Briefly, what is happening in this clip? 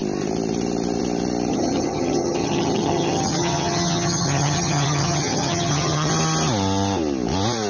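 Small two-stroke New Paxton mini chainsaw cutting into the trunk of a jengkol tree.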